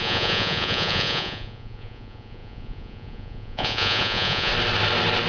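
Electric arc welding on steel tubing: two welds of about two seconds each, starting with a sharp strike and running as a steady dense noise, with a pause of about two seconds between them.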